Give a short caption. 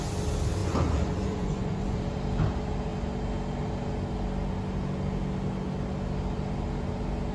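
Interior of a 1995 Siemens C651 MRT train coming to a halt at a platform. A steady hum from the train's equipment runs under a faint high squeal as it slows.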